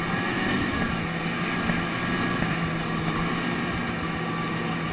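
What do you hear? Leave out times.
Snowmobile engine running under way, heard from on board the sled, its pitch rising and falling gently with the throttle.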